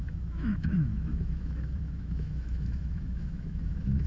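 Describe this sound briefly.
Off-road 4x4's engine running low and steady in the cabin as it crawls over a rocky track.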